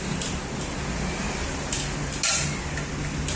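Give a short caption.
Metal laptop-tray parts of a monitor arm stand being handled on a workbench: a few sharp clicks and knocks.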